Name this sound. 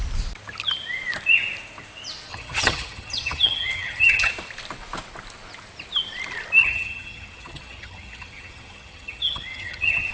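bird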